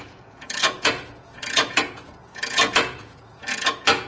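Ratchet wrench clicking in short runs, about once a second, as it drives a socket-style filter tool to tighten the oil filter housing back into the engine.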